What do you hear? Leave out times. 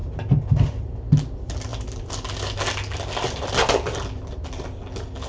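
Trading card packs being opened and handled by hand: wrappers crinkling and tearing, and cards and packaging rustling and clicking in quick, irregular bursts.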